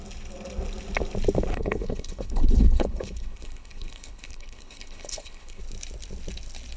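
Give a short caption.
Water splashing and bubbling around a spearfisher and the speared fish at the surface, heard through an underwater camera.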